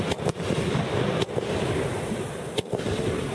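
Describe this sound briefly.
Aerial fireworks: a few separate launches and bangs.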